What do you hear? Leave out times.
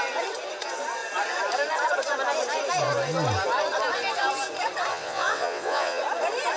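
Several people chattering and calling at once, their voices overlapping, heard through the playback of an old home-video tape.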